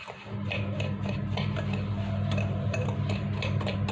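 Spoon scraping and clicking against a glass bowl while rubbing semolina with butter and oil, coconut and sugar. The clicks come irregularly, several a second. A low steady hum comes in about half a second in.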